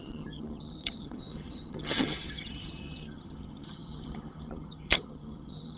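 Low wind and water rumble with a few short high bird-like chirps. There are two sharp clicks, about one second and five seconds in, and a brief rushing whoosh about two seconds in.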